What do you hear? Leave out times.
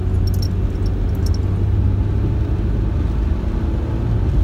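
A car heard from inside its cabin: a low, steady hum while it waits.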